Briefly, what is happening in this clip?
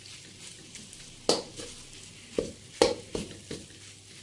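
Metal spatula stirring and scraping thick suji and besan halwa around a metal wok.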